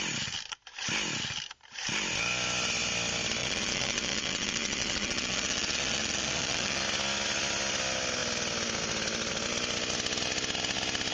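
Chinese GA107J 5200 two-stroke chainsaw being pull-started with its repaired soft-start recoil starter: a few quick cord pulls, then the engine catches about one and a half seconds in and runs steadily. The starter now turns the engine over properly.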